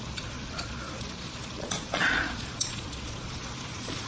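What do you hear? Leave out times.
Stir-fried noodles, calamari and octopus sizzling in a pan while being tossed with chopsticks and a wooden spatula.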